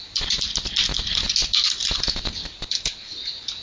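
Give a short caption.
Typing on a computer keyboard.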